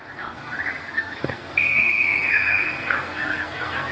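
An umpire's whistle blown once: a single steady high-pitched blast of a little over a second, starting just under two seconds in and stopping play.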